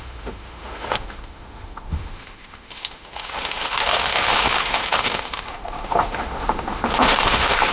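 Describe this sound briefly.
A car tyre crushing things on asphalt: plastic cups of Orbeez water beads crack and crunch in a string of short, sharp bursts.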